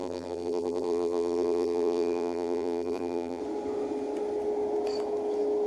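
Distant jet engines of a GOL Boeing 737 moving along the runway: a steady hum with a constant tone running through it, growing slightly louder about a second in.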